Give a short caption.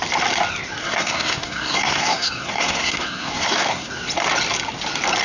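Lacquered bowl turning on a cord-driven wooden lathe while it is sanded by hand.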